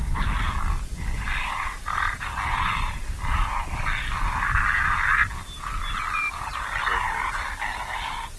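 Heavy, breathy panting close to the microphone, in uneven breaths of about half a second to a second, over a steady low wind rumble.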